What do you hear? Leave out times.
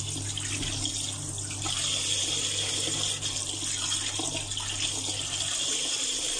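Kitchen tap running into a steel sink while crockery is rinsed under it, with occasional knocks and clinks of plates and bowls.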